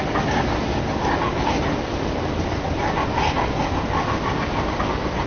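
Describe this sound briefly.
A dog panting softly, with a few faint clicks.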